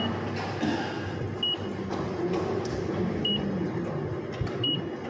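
Touchscreen key-press beeps of a JR East ticket vending machine: four short, identical high beeps, one for each button tapped, spaced irregularly about one to two seconds apart, over steady background noise.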